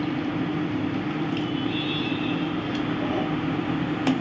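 Steady low hum with a hiss under it in the kitchen, and near the end a single knock as a wooden spoon stirring the rice strikes the side of an aluminium pressure cooker pot.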